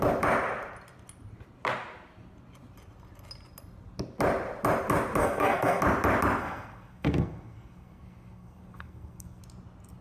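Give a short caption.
Sharp metal-on-metal tapping from pliers struck against a key blade held in a steel pin-pushing jig: a quick run of about six taps, a single tap.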